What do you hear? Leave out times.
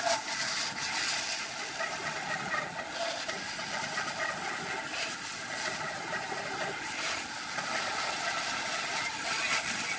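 Bandsaw running and cutting through a thick block of wood: a steady machine whir with hiss and scattered ticks.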